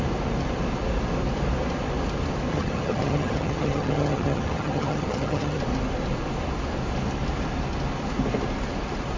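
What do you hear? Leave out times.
Steady low rumble of a car's engine and tyres on the road while driving, heard inside the cabin.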